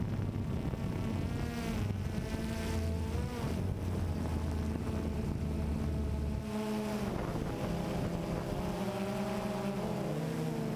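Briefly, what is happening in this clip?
Multirotor drone's electric motors and propellers buzzing in flight, several tones rising and falling together as the motors change speed while it manoeuvres, with wind noise on the microphone.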